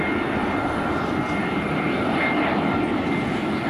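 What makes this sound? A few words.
aircraft engine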